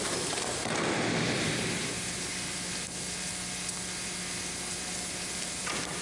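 A body slamming onto the mat in an aikido breakfall about half a second in: a sudden hard slap that echoes through the gym and fades over about a second. After it, a steady low hum and hiss with a few faint knocks.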